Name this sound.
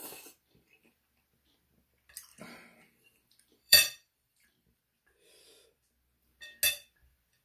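eating noodles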